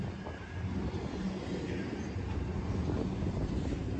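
Freight cars of a long intermodal and autorack train rolling past close by: a loud, steady rumble of steel wheels on the rails, growing a little louder about a second in.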